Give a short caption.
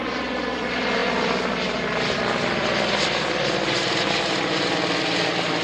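Mil Mi-24P attack helicopter flying close, its turbine whine and main-rotor noise a continuous roar.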